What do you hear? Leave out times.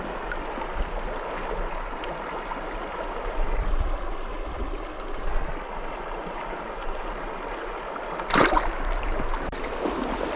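Fast, shallow mountain creek rushing steadily over a rocky bed.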